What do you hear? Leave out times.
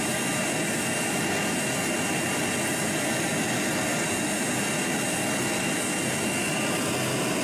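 CNC router spindle running at high speed while its cutter bores a lock hole into the edge of a wooden door: a steady high whine over constant cutting and machine noise.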